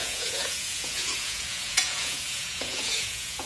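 Goat-meat curry sizzling in a steel kadai while a metal spoon stirs and scrapes through it, with a few sharp clinks of the spoon against the pan.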